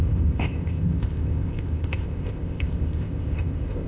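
A man chewing a mouthful of Italian sausage sandwich, with a few faint wet mouth clicks, over a steady low hum inside the car.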